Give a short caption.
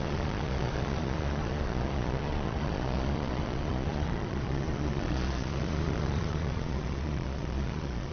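Continuous traffic noise from a busy city road: a steady rumble of passing vehicles.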